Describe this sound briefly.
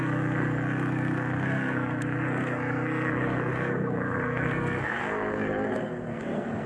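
Can-Am ATV engines running under load through deep water, with water splashing.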